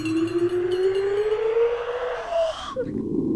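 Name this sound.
sound effect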